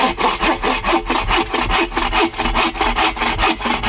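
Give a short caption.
Bow saw cutting through a dry dead branch in four spells of quick back-and-forth strokes, with short pauses between them.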